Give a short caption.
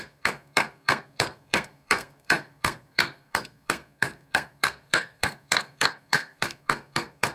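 Hammer blows striking a microwave transformer, knocking the copper coil out of its split steel core.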